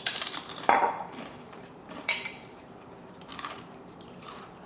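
A person biting into and crunching a crisp chip: four or five sharp crunches about a second apart, the loudest about a second in.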